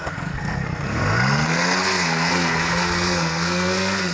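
Small 100cc underbone motorcycle engine revving up about a second in, held at high revs for a few seconds, then dropping off and fading near the end.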